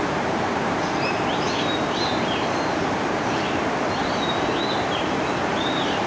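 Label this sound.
birds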